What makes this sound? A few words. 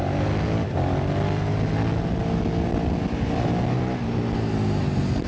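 motorcycle engine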